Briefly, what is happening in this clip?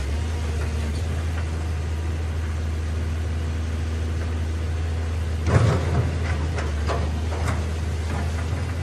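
Radio-controlled toy excavator working in sand: its drive runs with a steady low hum, and there are a few short scraping and clattering knocks as the bucket digs and swings.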